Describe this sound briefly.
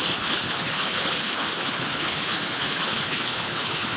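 Stream water rushing over rocks, a loud steady rush.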